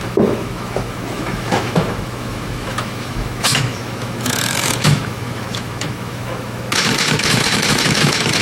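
Manual typewriter being typed on fast: after a few separate knocks, rapid keystrokes start about six and a half seconds in and go on, many a second.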